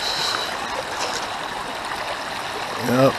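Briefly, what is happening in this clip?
Shallow river water running over a rocky bed, a steady rushing hiss.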